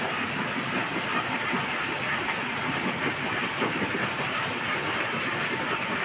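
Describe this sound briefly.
Stone crusher plant running: a steady, dense mechanical rattle and rumble of the crushing machinery and the conveyor belts carrying crushed stone.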